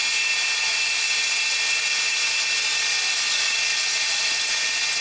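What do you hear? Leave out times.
Hydmech horizontal bandsaw with an MK Morse carbide-tipped blade cutting through heavy-wall steel mechanical tubing.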